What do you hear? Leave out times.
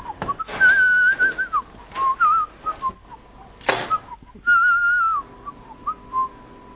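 Someone whistling a short, wandering tune.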